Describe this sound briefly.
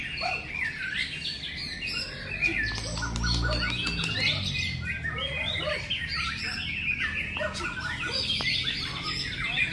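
Several caged white-rumped shamas (murai batu) singing at once in competition: loud, overlapping whistles and rapid varied phrases that run on without a break.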